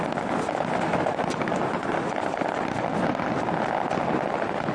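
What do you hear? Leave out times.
Aerial firework shells bursting in a dense barrage, bangs and crackles following each other with no let-up.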